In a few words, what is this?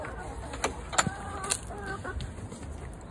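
chicken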